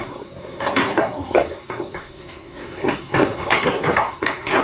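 Clear plastic toy packaging crinkling and crackling in the hands in a run of short, irregular crackles as a toy is packed back into it.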